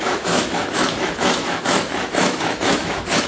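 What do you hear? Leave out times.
Pull-cord manual vegetable chopper (Pigeon Handy Chopper) worked in rapid, rhythmic pulls: the cord rasps out of the lid and winds back while the blades spin through onion and green chilli in the plastic bowl.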